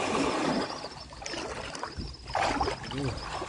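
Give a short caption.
Shallow floodwater splashing as a bamboo polo fish trap is thrust down into it and men wade and thrash through the water.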